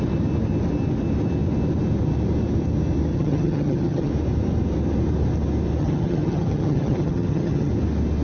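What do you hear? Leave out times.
Steady, loud airliner cabin noise heard from a window seat: a constant low rumble of the engines and airflow.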